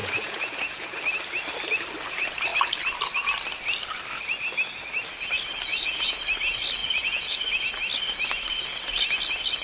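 Night chorus of frogs and insects: rapid, repeated chirping calls that grow fuller and louder about five and a half seconds in.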